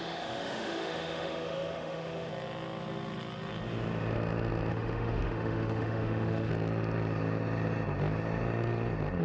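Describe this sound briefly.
Side-by-side UTV engine running hard at high revs, its pitch rising and falling with the throttle.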